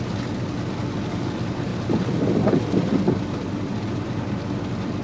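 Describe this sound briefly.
Hurricane rain falling as a steady wash of noise.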